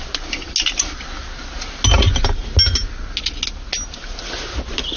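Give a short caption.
Scattered metallic clicks and clinks of a socket wrench being fitted and worked on the gear-stick clamp bolt.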